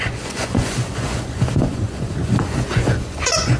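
A corgi chewing a plush squeaky chicken toy: soft rustling and small clicks, then one short, wavering squawk from the toy near the end as the dog bites down.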